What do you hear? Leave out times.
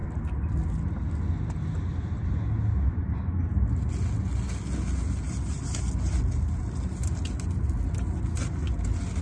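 Steady low rumble inside a car cabin.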